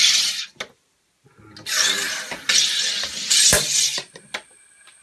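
SodaStream Jet carbonating a bottle of tap water, in the last two of three presses on its top button. CO2 gas hisses into the bottle until about half a second in, then stops. After a short pause a second hiss starts about one and a half seconds in and ends with a sharp, loud snap.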